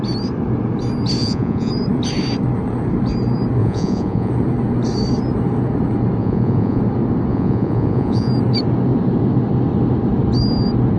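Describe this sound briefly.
Baby killdeer chicks peeping: short, high, thin peeps that come singly or a few at a time, scattered throughout, over the steady low hum of a space heater's fan.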